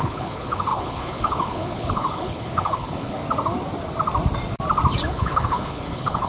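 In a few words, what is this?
bird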